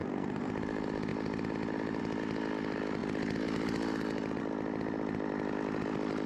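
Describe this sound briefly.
Top-handle chainsaw cutting alder limbs.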